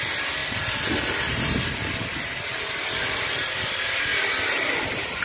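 Handheld electric power tool running steadily on wooden boards, a continuous loud, hissing motor-and-cutting noise.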